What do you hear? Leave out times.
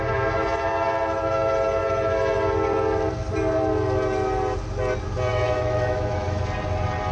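A diesel locomotive air horn sounds a long blast of several tones at once.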